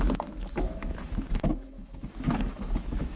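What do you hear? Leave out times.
Mountain bike ridden down a dirt trail: wind rumbling on the microphone over the bike's rattle, with several sharp knocks from rough ground, one of them the chainring striking the trail.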